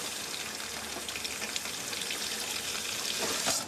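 Kitchen faucet running steadily. Just before the end there is a sudden whoosh as gas coming out with the tap water catches fire from a lighter: the well water is laden with natural gas.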